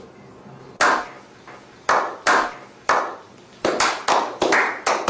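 A series of sharp knocks or impacts, about a dozen: spaced about a second apart at first, then coming faster, several a second, in the second half.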